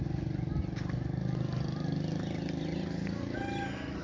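An engine running steadily at low revs, with a brief higher tone near the end.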